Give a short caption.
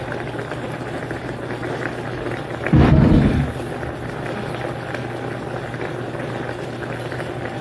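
Food cooking steadily on the stovetop with a faint steady hum underneath.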